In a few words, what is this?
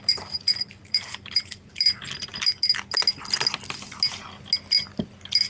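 cat eating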